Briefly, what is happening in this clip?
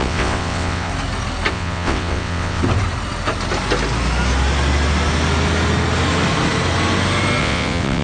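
Hino side-loader garbage truck at work: the lifter arm tips a wheelie bin.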